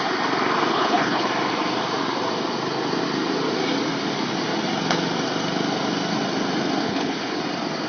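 Steady background noise with no distinct event, and a single faint click about five seconds in.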